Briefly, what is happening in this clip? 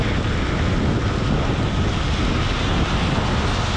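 Wind rushing over a GoPro's microphone on a moving motorcycle, a steady, loud rumble mixed with road and engine noise.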